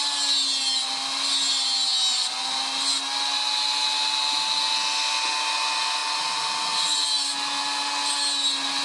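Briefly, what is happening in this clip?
Dremel rotary tool running with a small cut-off disc, grinding into the thin spring steel of a typewriter mainspring to cut a new slot in its shortened end. A steady whine that dips in pitch several times as the disc is pressed into the metal.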